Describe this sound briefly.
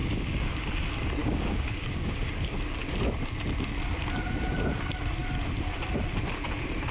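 Wind buffeting the microphone of a camera riding along on a moving bicycle, with scattered knocks and rattles.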